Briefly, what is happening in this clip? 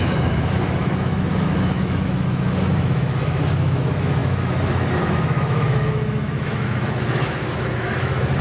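Virginia Railway Express commuter train of stainless-steel bilevel passenger cars rolling past the platform, a steady low drone under the running noise of its wheels on the rails.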